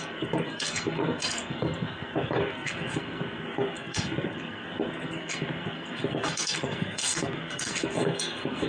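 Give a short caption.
Hands kneading a stiff, tight flour dough in a steel plate: irregular knocks, thumps and scrapes as the dough is pressed and pushed against the metal, and the plate clinks. A steady hum runs underneath.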